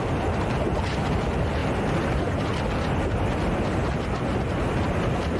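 Steady, loud rush of wind over a camera mounted under the belly of a radio-controlled A-10 model jet in fast, low flight, with the model's engine noise blended into it.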